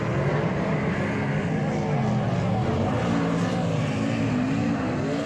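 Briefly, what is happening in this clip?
Several Super Sedan speedway cars' V8 engines at racing speed, several engines overlapping. Their pitch rises and falls as they accelerate and lift off through the turns.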